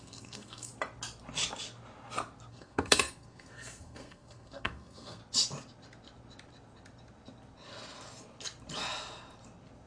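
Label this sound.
cutlery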